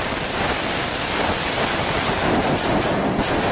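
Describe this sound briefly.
Rapid overlapping gunfire from several AR-15-type carbines on the firing line.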